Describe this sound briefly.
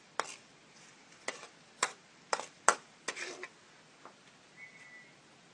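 Metal spatula scraping and clacking against a steel wok while beef pieces are stir-fried in oil, over a faint sizzle. The clacks come in two quick runs.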